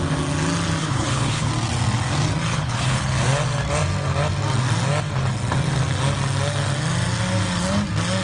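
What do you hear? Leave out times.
Several demolition derby compact cars' engines running and revving, rising and falling in pitch, with a few sharp crashes of cars hitting each other.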